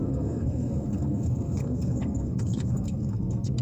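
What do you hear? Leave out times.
Car running along a street, heard from inside the cabin: a steady, even low rumble of engine and tyre noise, with a few faint clicks.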